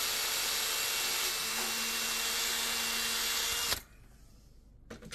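Small handheld power drill running at speed with a steady whine, working the steering-rod hole in the boat's transom to size, then switching off abruptly about four seconds in.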